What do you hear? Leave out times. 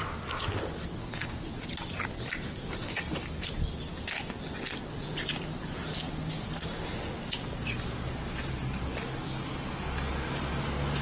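A person eating a burger.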